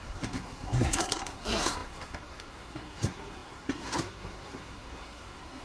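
Scattered clicks, knocks and rustles of handling, with the busiest stretch between about a half and one and a half seconds in and the last clicks a little after four seconds; after that only faint background remains.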